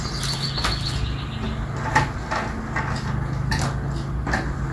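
Light clicks and rustling from gloved hands handling plastic paint cups, a few separate ticks over a steady low hum.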